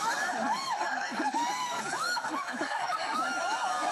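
Audience laughing and shouting, many voices at once in a steady loud din.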